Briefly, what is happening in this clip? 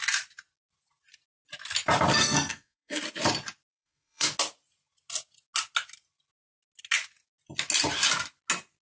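Eggs being cracked one after another on the rim of a glass bowl: sharp taps and shell cracks in short clusters, with quiet gaps between.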